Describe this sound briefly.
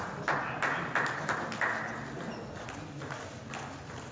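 Table tennis rally.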